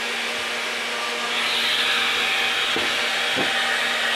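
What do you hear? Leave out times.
Table-mounted router running steadily while a wooden guitar-neck blank is pushed over the bit, cutting a channel for a carbon fiber stiffening rod.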